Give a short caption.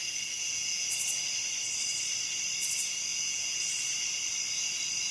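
Steady night chorus of crickets and katydids (cha chas) singing together.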